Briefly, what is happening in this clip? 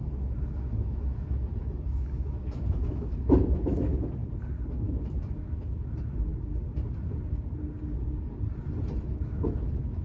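Cabin sound of a Chiba Urban Monorail 0 series suspended monorail car running between stations: a steady low rumble, with four short thumps spread through it.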